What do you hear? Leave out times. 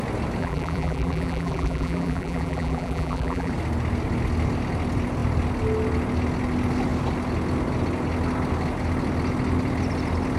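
Hummer H1 idling: a steady low engine hum with a steady tone above it.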